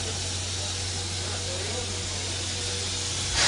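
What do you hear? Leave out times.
C11-class steam tank locomotive standing with steam up: a steady hiss over a low hum.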